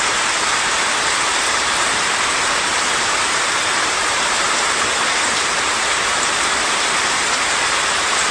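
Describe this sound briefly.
Monsoon rain falling steadily, an even hiss, blended with the rush of a flood-swollen stream.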